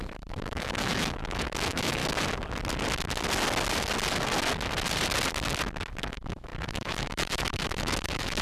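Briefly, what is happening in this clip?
Storm-force wind gusting hard across the microphone.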